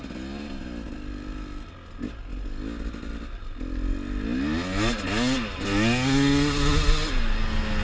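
Dirt bike engine revving as it pulls away across sand: a couple of throttle blips, then from about halfway several rising sweeps as it accelerates up through the gears. The loudest run is just before it backs off sharply near the end to a lower, steadier note.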